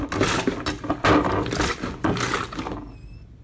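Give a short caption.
Hands squeezing and kneading slime.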